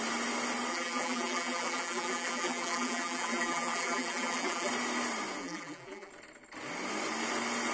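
Electric grinder-blender motor running steadily at high speed, dry-grinding cumin seeds and black peppercorns to powder. About five seconds in it is switched off and winds down, then about a second later it is switched back on and spins up again.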